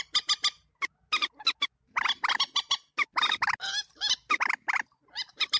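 Common moorhen calling: quick sharp clicks at first, then harsh, stuttering calls repeated in short runs with brief gaps.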